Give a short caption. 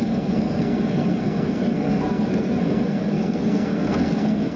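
Steady cabin noise of a Boeing 737-700 taxiing, heard inside the cabin over the wing: the low, even hum of its twin CFM56 engines at taxi power mixed with rumble from the airframe rolling on the taxiway.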